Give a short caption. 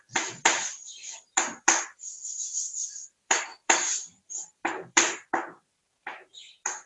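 Chalk writing on a chalkboard: a quick, irregular run of short taps and scratches as boxes and letters are drawn.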